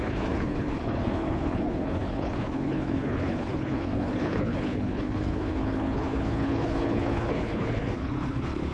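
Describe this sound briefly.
Honda CRF450RL's single-cylinder four-stroke engine under way on a dirt trail.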